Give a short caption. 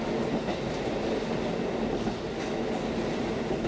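KiHa 40-series diesel railcar under way, heard from inside the car. The diesel engine runs with a steady hum while the wheels click over the rail joints.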